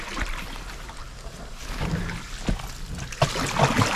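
Wooden canoe paddle pulling hard through the water, splashing, with a few short knocks in the second half.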